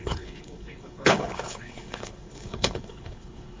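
Handling noise from trading cards and plastic card holders being moved and set down on a table: a few sharp clicks and knocks, the loudest about a second in.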